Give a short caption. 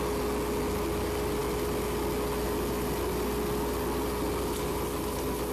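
Wood lathe running steadily with a constant humming tone while sandpaper is held against the spinning pen blank, a light, even rubbing hiss.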